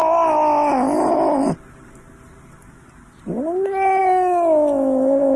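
A cat giving two long, drawn-out angry yowls while held for claw trimming: the first tails off and falls in pitch about two seconds in, and after a short pause a second yowl rises and holds.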